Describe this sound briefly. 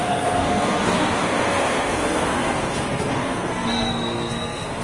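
Steady rumbling noise around a 2001 Schindler 300A hydraulic elevator as its car is entered.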